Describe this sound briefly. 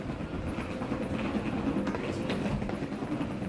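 Baggage carousel running: a steady rumble and rattle of its moving slatted belt, with faint clicks.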